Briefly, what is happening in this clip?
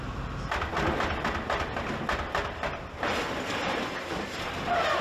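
Building demolition: a heavy machine's engine running low.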